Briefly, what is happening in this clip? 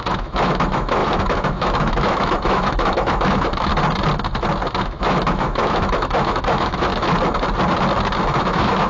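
Hail and rain pelting the roof and windshield of a moving car, heard from inside the cabin as a loud, dense, unbroken clatter of countless small impacts.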